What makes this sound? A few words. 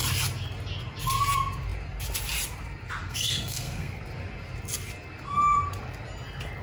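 knife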